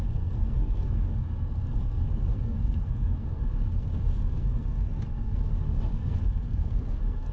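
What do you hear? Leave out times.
Vehicle driving on a dirt road, heard from inside the cabin: a steady low rumble of engine and tyres on the dirt.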